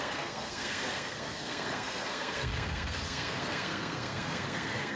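Mine-train roller coaster cars clattering along the track through a tunnel. About two and a half seconds in, a deep rumble from the ride's staged dynamite explosion sets in and carries on.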